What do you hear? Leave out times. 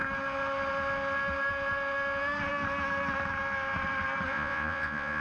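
Brushless electric RC mono racing boat running at steady speed: an even, high-pitched motor whine that holds its pitch, over an irregular low rumble.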